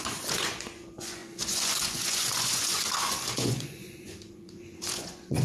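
Thin plastic carrier bags and packaging rustling and crinkling as they are handled. The crinkling dies down for a moment, then grows louder about two-thirds of the way in as a hand rummages in a bag.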